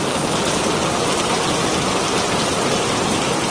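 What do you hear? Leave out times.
Steady rain: an even, unbroken hiss of falling rain, with a faint fine ticking of individual drops.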